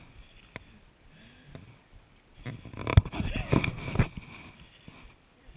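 An indistinct voice for about a second and a half in the middle, over the low noise of a bicycle riding a gravel trail, with a few sharp knocks and rattles from the bike.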